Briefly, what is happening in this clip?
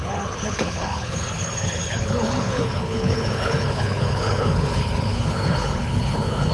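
Twin 70 mm electric ducted fans of an RC A-10 jet whining in flight, their pitch stepping up and down with the throttle.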